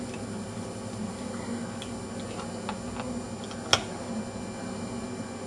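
Scattered small plastic clicks as the case of an Alcatel One Touch 918D mobile phone is pried apart with a thin tool, with one sharper snap about three and a half seconds in.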